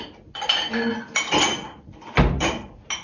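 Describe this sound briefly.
Dishes being unloaded from a dishwasher rack and put away in kitchen cupboards: a string of separate clinks, knocks and clatters, some ringing briefly, with short quiet gaps between them.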